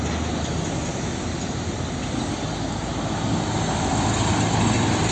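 Heavy diesel trucks driving past on a road: steady engine rumble and tyre noise that starts and stops abruptly. It grows a little louder near the end as a fuel tanker truck passes close.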